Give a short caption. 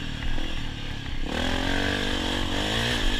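Honda CRF250F dirt bike's single-cylinder four-stroke engine being ridden hard, revving up and dropping back again and again as the throttle opens and closes.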